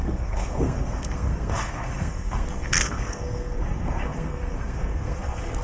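Canal water lapping and splashing around a moving gondola, with a few short, sharper splashes, the clearest about three seconds in, over a steady low rumble.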